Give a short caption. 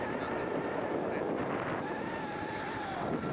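Wind buffeting the microphone of a moving motorcycle, over the running of its engine.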